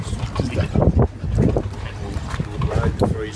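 Short voices and sharp knocks of fishing gear as an angler pumps a heavily bent game rod against a large fish, over a low steady hum.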